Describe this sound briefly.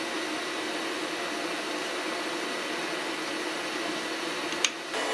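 Elegoo Neptune 4 Plus 3D printer's fans running with a steady whirr and a faint high whine while filament is loaded into the hot print head.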